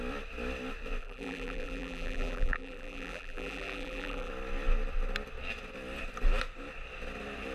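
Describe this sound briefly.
Dirt bike engine heard from the rider's own machine, revving up and falling back again and again as it rides a rough trail, with frequent knocks and clatter from the bumps.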